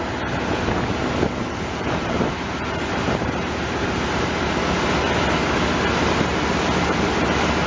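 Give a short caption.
Ship's diesel generator running on a test run, a steady, even engine-room drone.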